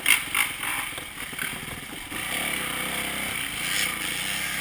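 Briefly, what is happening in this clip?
Dirt bike engine running as the bike is ridden along a dirt trail.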